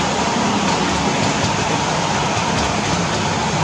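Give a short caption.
Model train of blue-and-grey passenger coaches rolling steadily past on the layout track, a continuous low rumble of wheels on rail.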